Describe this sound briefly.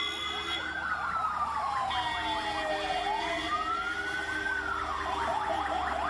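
Sirens of a line of ambulances wailing at once, several slow rising-and-falling sweeps overlapping out of step, over a low rumble of traffic.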